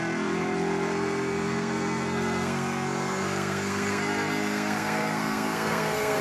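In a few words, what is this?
truck engine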